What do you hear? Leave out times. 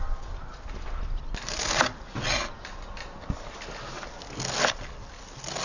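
Chef's knife chopping and scraping fresh dill on a wooden cutting board.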